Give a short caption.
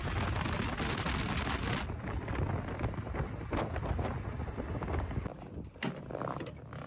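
Wind rushing over the microphone of a motorcycle ridden at highway speed.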